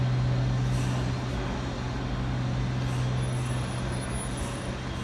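Disney Resort Line monorail train standing at the platform, giving a steady low hum from its onboard equipment.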